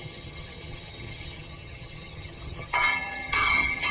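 Chicken cooking in a frying pan with a faint low sizzle, then, about three seconds in, two sharp metallic clinks of kitchenware that ring briefly.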